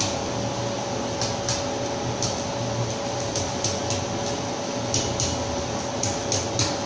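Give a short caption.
Blacksmith's hammer striking a small red-hot piece of steel on the anvil: light, quick strikes in irregular groups of two to four, over a steady hum.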